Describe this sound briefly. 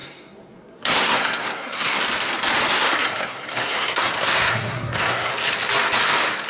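Flat glass decorative gems rubbed and shuffled together by hand on a wooden tabletop.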